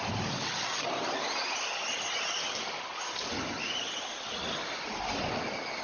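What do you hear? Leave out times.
Radio-controlled electric off-road buggies driving laps: motor whine rising and falling with the throttle, broken by repeated sharp thumps and knocks as the cars land jumps and hit the track.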